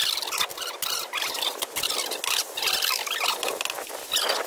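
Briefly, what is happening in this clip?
Hand tools scraping and digging in dry dirt, with many small clicks and knocks of soil, stones and concrete blocks being moved into place.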